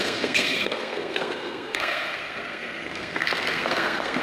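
Tennis ball struck by rackets in a quick volley exchange: three sharp hits about half a second apart in the first two seconds, with shoes squeaking on the indoor hard court.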